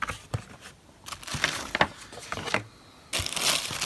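Cardboard shoebox being handled and opened with a few light knocks and short rustles, then the tissue paper wrapped around the shoes crinkling loudly under a hand near the end.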